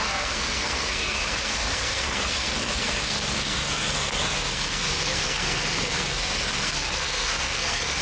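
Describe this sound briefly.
Steady rushing outdoor ambience, an even hiss like running water or wind in foliage.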